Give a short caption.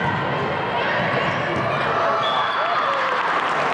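Echoing volleyball gym: players' voices calling and shouting over spectator chatter, with the sharp smack of the ball being hit several times during a rally.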